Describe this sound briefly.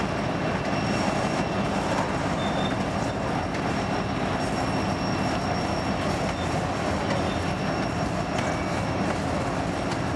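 Freight cars of a Union Pacific manifest train rolling past on steel wheels: a steady loud rumble with faint high wheel squeal and light clicking over the rail joints.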